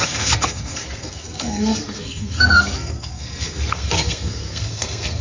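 Kitten trapped in a plastic rain-water downpipe mewing faintly, with a couple of short mews about one and a half and two and a half seconds in, over a steady low hum and a few light clicks.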